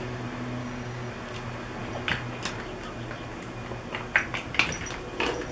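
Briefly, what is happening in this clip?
Two ferrets playing with a mini Easter egg.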